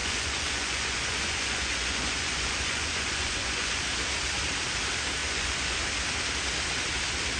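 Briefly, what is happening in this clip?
Small ribbon waterfall, about 10 m high, falling and splashing down terraced rock ledges: a steady hiss of falling water with no breaks.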